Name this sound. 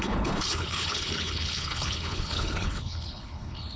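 pouring water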